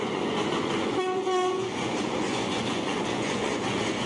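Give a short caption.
Electric-hauled passenger express train approaching and passing close by.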